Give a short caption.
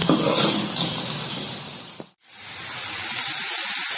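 Thin potato slices frying in groundnut oil in a metal kadai, sizzling steadily. A steel ladle scrapes and clinks against the pan as they are stirred.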